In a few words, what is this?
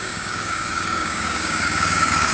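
motorcycle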